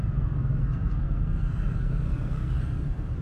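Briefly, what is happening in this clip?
Road traffic noise on a city street: a steady low rumble of cars.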